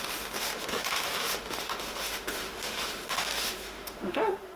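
Latex 260 modelling balloon loops rubbing against each other and against the hands as a flower-petal base is pressed and arranged. An irregular run of short rubbing sounds that thins out about three and a half seconds in.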